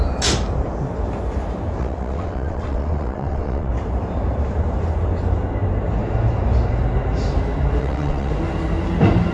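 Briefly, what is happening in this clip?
Running noise of a Keihin-Tohoku–Negishi Line electric commuter train heard from the driver's cab: a steady rumble of wheels on rail with a few sharp clicks.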